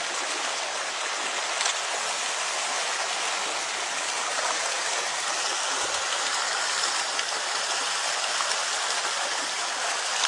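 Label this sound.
river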